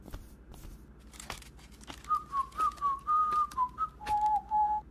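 A person whistling a short tune of a few wavering notes, ending on a lower held note. Faint scattered clicks come before it.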